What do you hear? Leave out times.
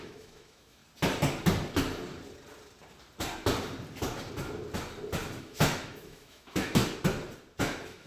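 Boxing gloves striking a TITLE 3-in-1 wall-mounted heavy bag, the hits landing in quick combinations of several punches with short pauses between.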